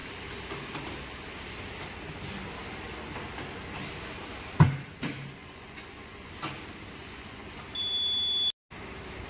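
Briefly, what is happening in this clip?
Tyre-shop work as wheels are swapped.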